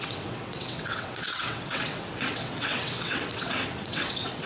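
Chewing soft, not-crunchy fries: irregular wet mouth clicks and smacks, the loudest about one and a half seconds in.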